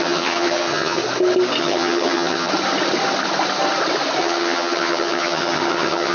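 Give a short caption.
Steady sound of running water, like a stream.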